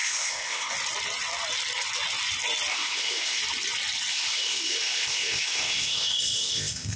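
Water poured from a bowl into hot oily masala in an iron kadai, sizzling steadily.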